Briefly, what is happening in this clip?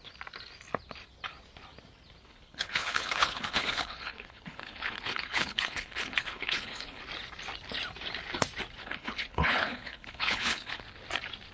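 A knife cutting into a foil-baked piece of pork ham.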